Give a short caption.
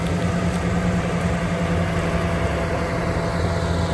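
A machine running with a steady low hum, with a few faint ticks over it.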